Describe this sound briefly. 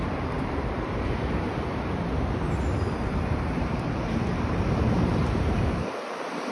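City street traffic noise: a steady wash of cars and buses passing on the road beside the sidewalk.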